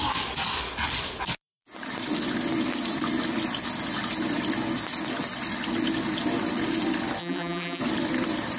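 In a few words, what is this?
dog claws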